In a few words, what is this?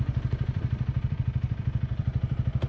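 motorcycle engine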